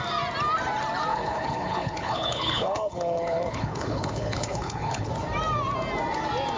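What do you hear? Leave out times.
Many overlapping voices of volleyball players and onlookers calling out and chattering during a rally on an outdoor court.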